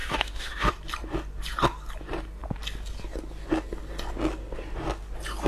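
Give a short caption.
A person crunching and chewing mouthfuls of shaved ice close to a clip-on mic, a dense irregular run of crunches with no pause.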